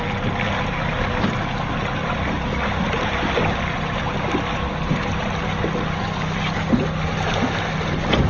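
A boat's motor running steadily, with water and wind noise around it.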